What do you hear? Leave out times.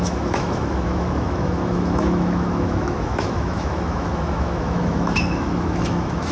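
Tennis ball hit back and forth in a rally.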